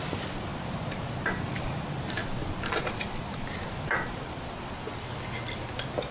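A handful of light, scattered clicks and taps as the upper valve cover of a Harley-Davidson Sportster EVO engine is pried and worked loose from the middle valve cover.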